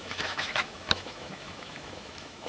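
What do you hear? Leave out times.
Siberian kittens eating from food bowls: soft chewing and many small clicks of teeth on food and bowls.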